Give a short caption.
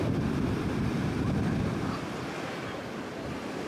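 Ocean surf breaking and washing up a sandy beach in a steady rushing wash.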